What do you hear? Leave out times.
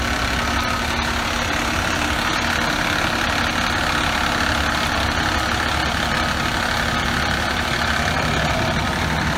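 Fire truck's back-up alarm beeping steadily over its diesel engine running as the tower ladder reverses.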